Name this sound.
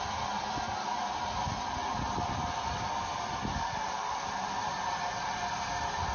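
steam locomotive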